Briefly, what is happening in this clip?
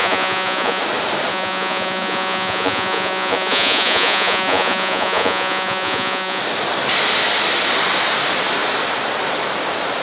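Steady loud rushing din of foundry molding-line machinery.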